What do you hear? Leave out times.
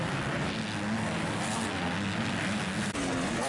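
Several motocross bike engines revving up and down on the track, their pitches overlapping and wavering.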